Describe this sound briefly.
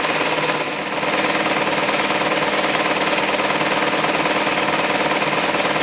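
Winfield FW-161 electric sewing machine, made by Janome, running at a steady speed as it stitches through fabric. The freshly restored machine is being tested.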